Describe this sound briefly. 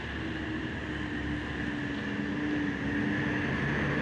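Slow, heavy road traffic with a large coach bus driving past close by, its engine running with a steady hum that drops a little in pitch.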